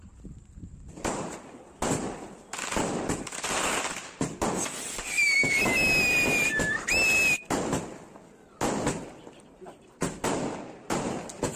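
Firework fountain spraying sparks with a rushing hiss that comes in bursts, starting and stopping abruptly. High whistles that slide in pitch sound about halfway through and again near the end.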